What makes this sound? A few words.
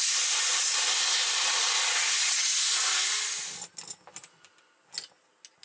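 air line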